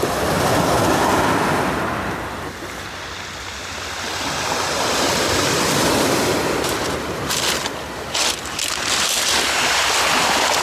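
Sea waves washing against the shore, swelling and fading every few seconds. A quick run of sharp clicks and knocks comes near the end.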